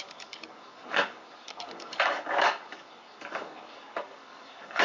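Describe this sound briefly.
Plastic clicks and knocks from hands handling a capsule coffee machine and a drinking glass on its drip tray.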